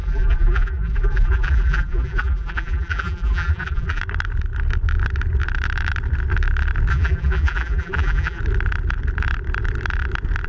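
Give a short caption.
Bicycle riding over snow, heard from a bike-mounted camera.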